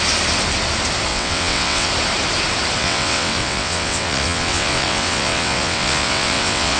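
Heavy rain pouring down onto a street, a steady even hiss.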